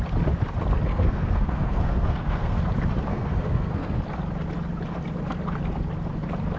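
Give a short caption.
Small motor boat under way: a steady low motor hum, with wind buffeting the microphone.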